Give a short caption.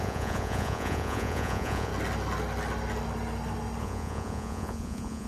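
Ford F-550's 6.7 L Power Stroke V8 diesel idling with a steady hum, while the Stellar 5521 crane is worked hydraulically to lower its boom.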